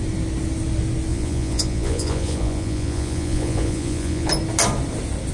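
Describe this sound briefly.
Sharp metallic clicks and clacks from the stainless steel muffle furnace's door and casing being handled.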